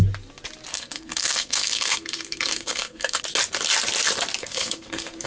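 Trading card pack's foil wrapper being torn open and crinkled by gloved hands: irregular crackling rustles, with a low thump right at the start.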